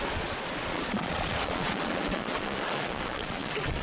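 Small waves washing over rocks on a pebble shore, with wind buffeting the microphone. The wash is steady and swells in the middle, and a few short sharp knocks come through, one about a second in and a couple near the end.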